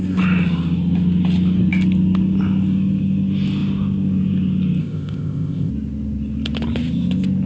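Steady low engine hum, as from an idling vehicle, holding one pitch for about five seconds, fading, then returning near the end, with a few sharp handling clicks.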